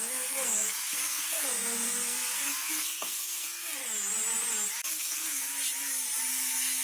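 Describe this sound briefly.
Handheld electric grinder with a sanding disc sanding pine boards, its motor whine wandering up and down in pitch as it is pressed into the wood.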